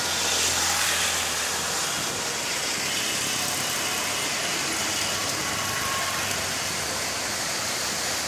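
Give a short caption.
Steady traffic and road noise heard from a vehicle moving along a city street.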